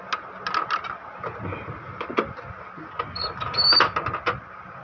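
Plastic knocks and clicks as an Epson L3110 inkjet printer's casing is lifted and tilted by hand, with a few brief high squeaks about three to four seconds in.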